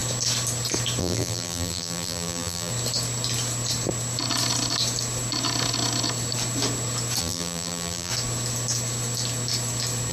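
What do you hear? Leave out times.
Boxer puppy mouthing and chewing at an adult Boxer's face: scattered small wet clicks and smacks over a steady low hum.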